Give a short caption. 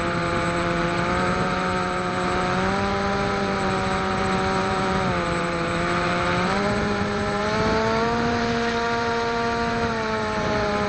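Wind rushing over the flying wing's onboard camera microphone.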